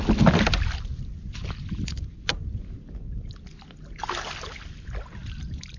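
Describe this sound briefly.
Water splashing beside a fishing kayak as a hooked fish is brought alongside and netted.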